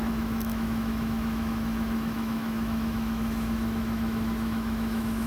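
A steady low-pitched hum with a faint hiss behind it; no beading sounds stand out.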